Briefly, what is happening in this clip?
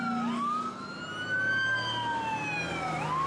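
Several police and ambulance sirens sounding as the units pass, overlapping one another. Mostly slow wails rising and falling.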